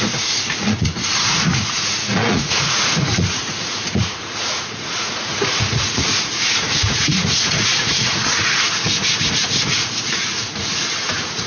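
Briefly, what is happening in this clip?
Close rubbing and rustling noises with scattered clicks and knocks, as of things being handled and wiped.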